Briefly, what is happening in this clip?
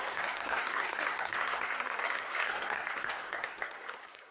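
Audience applauding.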